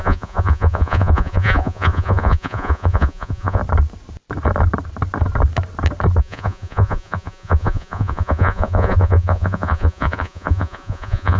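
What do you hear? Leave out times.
Soundtrack of first-person helmet-camera footage of a rifle exercise, played back over a video call.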